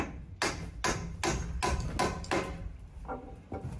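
Hammer driving nails into a wooden brace board on a roof frame: seven sharp, ringing blows at about two or three a second, then two lighter taps near the end.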